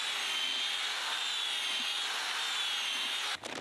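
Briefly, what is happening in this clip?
Corded power drill spinning a paddle mixer through epoxy and sand in a plastic bucket, the motor's pitch wavering as the load changes.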